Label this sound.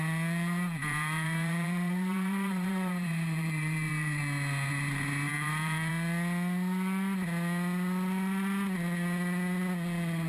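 motorcycle engine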